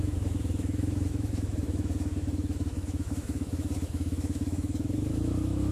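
ATV (quad bike) engines running at low speed with an even, rapid firing pulse, the pitch rising near the end as the engine is given more throttle.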